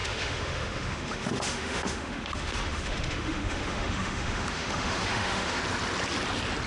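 Wind rumbling on the microphone over a kayak on the water, with three sharp knocks between about one and two seconds in, and a short wash of water a little after the middle.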